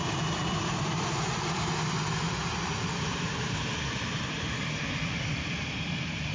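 Jet engines of a Lufthansa Airbus A320-family airliner moving along the runway: a steady rushing jet noise that slowly fades in the last couple of seconds as the plane draws away.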